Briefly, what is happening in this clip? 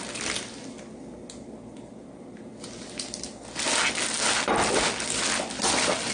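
Disposable plastic gloves crinkling as hands toss and knead seasoned cutleaf coneflower greens in a stainless steel bowl: a quick, continuous rustle with a few sharper knocks against the bowl.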